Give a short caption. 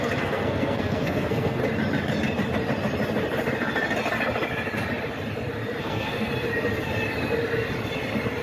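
Double-stack intermodal freight train passing close by: a loud, steady rolling of steel wheels on rail, with wheel squeal and clickety-clack over the rail joints.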